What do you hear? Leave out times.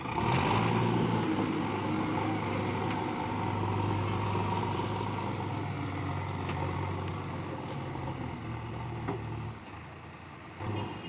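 JCB 3DX backhoe loader's diesel engine running under load, revving up and easing back several times while it moves soil with the front loader bucket.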